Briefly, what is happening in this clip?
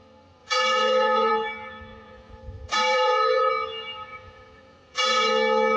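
A church bell tolling.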